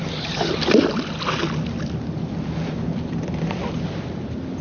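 A magnet fishing magnet on its rope cast into a river, hitting the water with a sharp splash about a second in, followed by wind on the microphone and a low steady hum.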